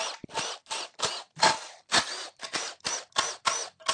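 Milwaukee M18 cordless impact driver run in short trigger bursts, about three a second, spinning out the lower oil pan bolts.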